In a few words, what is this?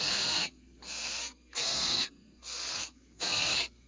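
barn owl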